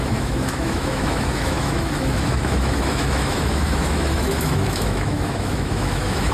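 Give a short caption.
Rain falling steadily on a sailboat's clear vinyl cockpit enclosure and deck, over a constant low rumble.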